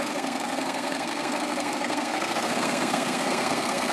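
Serger (overlock machine) running steadily at speed, stitching a bias-binding strap through its binding attachment without a pause.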